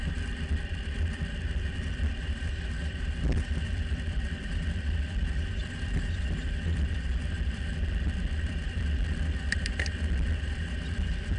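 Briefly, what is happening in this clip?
Steady, loud wind rumble and road noise on a bicycle-mounted action camera's microphone while riding beside highway traffic, with cars passing. The audio is sped up twofold, raising its pitch, and a few brief clicks come through.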